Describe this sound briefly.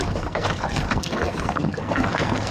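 Kayak paddle strokes through calm water, with the swish of the blades and small drips and splashes off them.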